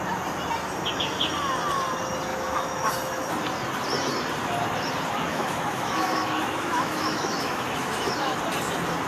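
Steady outdoor background noise with faint, scattered bird chirps and short whistled notes.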